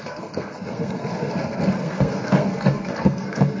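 Many legislators thumping their desks in applause, a dense irregular clatter that builds up over the first second or so and then carries on steadily.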